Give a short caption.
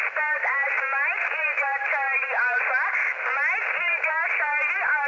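Single-sideband voice transmissions received on an HF amateur transceiver tuned to 7.085 MHz lower sideband in the 40-metre band. The speech is narrowed to a thin radio band and rides over a steady hiss of static.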